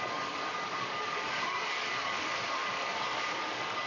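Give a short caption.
Level crossing warning bells ringing steadily as the barriers rise, over a steady hiss of road traffic.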